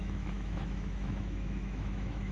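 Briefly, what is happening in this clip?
A steady low rumbling hum.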